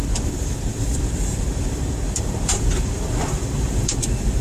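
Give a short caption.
Steady low rumble of a car driving on a snow-covered road, heard from inside the cabin, with a few brief sharp ticks.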